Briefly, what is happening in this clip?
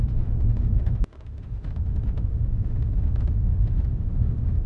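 Rain falling on a car, heard inside the cabin over a steady low rumble.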